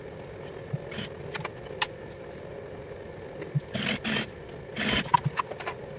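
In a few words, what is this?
sewing machine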